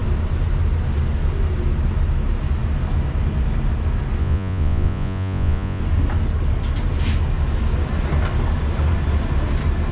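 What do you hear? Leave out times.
City bus in motion, heard from inside the passenger cabin.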